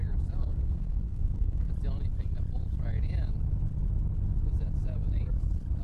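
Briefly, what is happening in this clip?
Turbocharged Buick T-Type V6 engine and road rumble heard inside the moving car.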